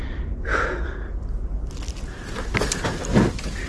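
Footsteps crunching over dry leaves, pine needles and twigs, with a couple of distinct crunches in the second half.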